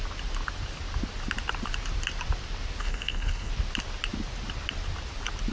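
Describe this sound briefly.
Underwater ambience during a spearfishing dive: a steady low rumble of water with many scattered sharp clicks and crackles.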